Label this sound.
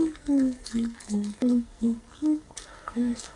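humming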